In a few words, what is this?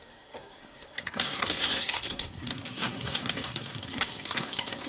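shredder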